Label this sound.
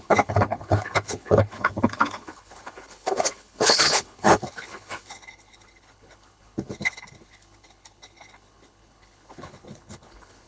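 hand saw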